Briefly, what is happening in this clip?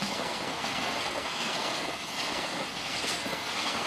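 Electric container freight trains passing at speed close by, their wagons rattling and clattering over the rail joints.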